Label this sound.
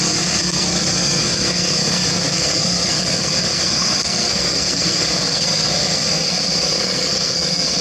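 vehicle engine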